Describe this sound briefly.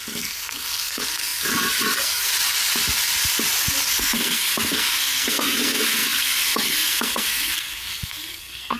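Grated onion and garlic sizzling in hot ghee in an aluminium pot, stirred with a wooden spatula that scrapes and knocks against the pot many times.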